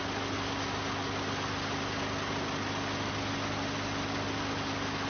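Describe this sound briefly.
18 HP diesel engine driving a multi-blade plastic grinder, running steadily at a constant speed with a low, even hum.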